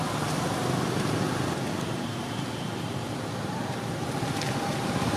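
Steady rumble of motor traffic running in the background, with one engine growing louder near the end.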